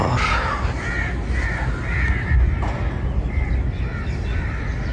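Crows cawing repeatedly, short harsh calls coming about twice a second.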